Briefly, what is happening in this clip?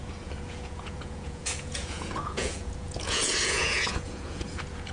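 A person chewing a mouthful of food close to the microphone, with many small wet mouth clicks.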